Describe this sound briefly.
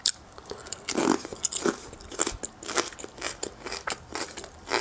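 Crunchy chewing of pickled cabbage with beetroot: a run of irregular crisp crunches and wet mouth clicks.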